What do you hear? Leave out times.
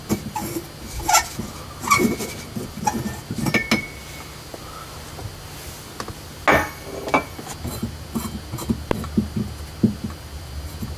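Light bulb being twisted in a ceiling fixture's socket by a cloth-covered hand, giving scattered quiet clicks, squeaks and rubs, a few with a short thin ring.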